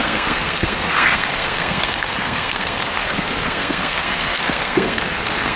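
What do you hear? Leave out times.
Vegetables sizzling in a metal roasting pan over a wood fire: a steady hiss.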